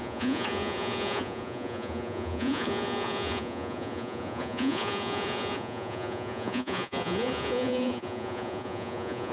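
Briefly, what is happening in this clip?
Automatic jar labeling machine running.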